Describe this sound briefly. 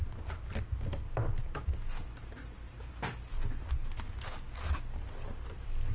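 Foil-wrapped Bowman baseball card packs and their cardboard box being handled, with the wrappers crinkling and packs knocking against each other and the desk: a run of irregular sharp crackles and taps.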